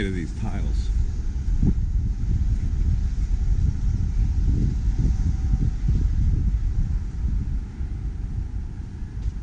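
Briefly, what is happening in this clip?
Outdoor ambience: a steady low rumble.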